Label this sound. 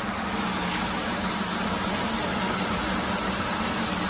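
machine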